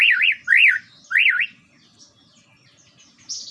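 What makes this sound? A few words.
songbird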